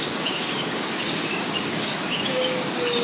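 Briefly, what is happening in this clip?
Steady rush of a rocky forest stream.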